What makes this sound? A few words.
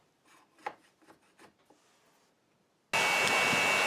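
forge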